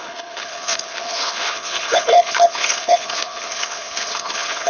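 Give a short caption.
Metal detector sounding a steady tone with short louder blips as its coil sweeps low over the ground.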